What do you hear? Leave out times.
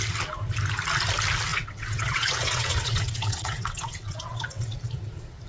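Water splashing and dripping in irregular bursts, with a steady low hum underneath.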